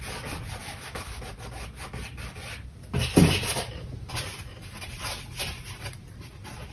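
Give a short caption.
A paintbrush rubbing and scrubbing paint onto a stretched canvas in repeated faint strokes.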